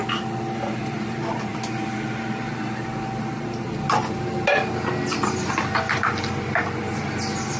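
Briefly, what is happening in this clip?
Wooden spatula stirring and scraping paneer stuffing in a frying pan on a gas stove, with scattered taps against the pan and a light sizzle.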